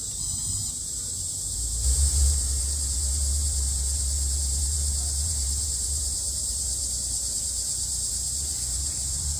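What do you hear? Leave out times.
Steady high-pitched insect chorus.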